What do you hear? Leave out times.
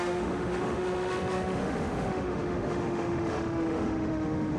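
Turbocharged 2023 Suzuki Hayabusa inline-four at wide-open throttle, pulling hard through the gears.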